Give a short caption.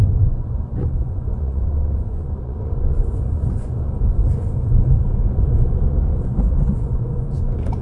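Ford Fiesta driving at low speed, heard from inside the cabin: a steady low rumble of engine and tyre noise, with a few faint ticks.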